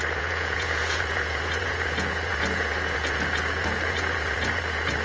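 Electric blender motor running steadily at speed, blending the sauce ingredients in its jar.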